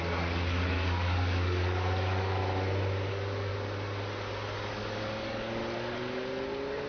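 KTM X-Bow GT-XR's Audi 2.5-litre turbocharged five-cylinder engine pulling past at low revs with a deep, steady note, loudest about a second in. From about halfway through, its pitch climbs steadily as the car accelerates away.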